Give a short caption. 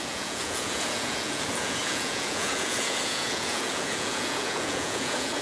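Double-stack container freight cars rolling past close by: the steady noise of steel wheels on the rails.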